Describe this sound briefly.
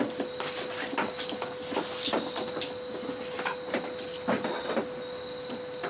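Irregular clicks, taps and rustles of hands working on wiring in a pickup truck's engine bay.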